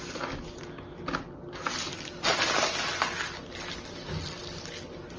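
Plastic packaging rustling and crinkling as items are handled in a cardboard box, with a few light knocks.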